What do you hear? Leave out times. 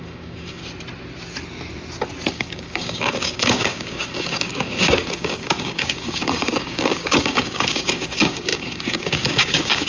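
Plastic wrapper of a pack of football trading cards crinkling and tearing as it is picked at and peeled open by hand.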